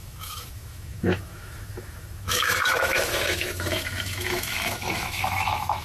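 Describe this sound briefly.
Water poured from an electric kettle into a thermos cup over a tea bag and mint leaves.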